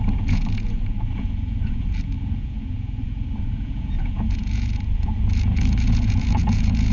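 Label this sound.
UTV engine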